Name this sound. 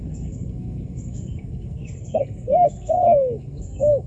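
spotted dove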